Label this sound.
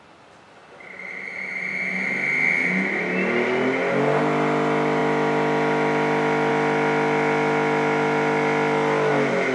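electric motor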